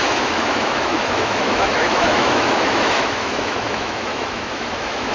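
Loud, steady rush of turbulent floodwater released through a dam's open gates, churning over a submerged walkway.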